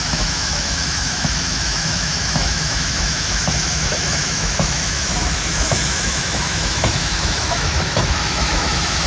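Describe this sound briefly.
Train of carriages hauled by a steam pannier tank engine rolling slowly past.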